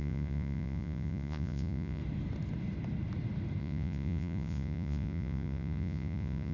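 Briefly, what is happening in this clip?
Cabin noise inside a Boeing 737-800 on final approach: the steady deep roar of its CFM56 engines and the air rushing past the fuselage, heard from a seat over the wing.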